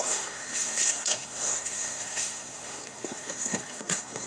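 Rustling and scuffling on hay-strewn ground as chickens come running and peck at scattered cracked corn, with two sharp clicks, one about a second in and one near the end.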